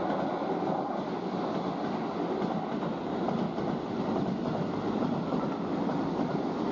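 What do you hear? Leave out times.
Keihan 8000 series limited express train running through a station at speed without stopping, its wheels and cars making a loud rumbling rush.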